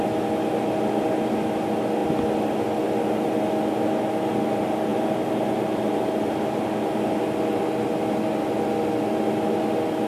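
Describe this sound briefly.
A steady mechanical hum, several fixed tones over an even hiss, unchanging throughout.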